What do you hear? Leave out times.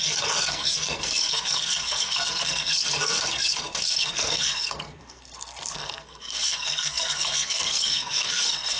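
Wire whisk scraping rapidly around a stainless steel skillet, whisking chicken broth into a butter-and-flour roux for a smooth sauce. The strokes run continuously.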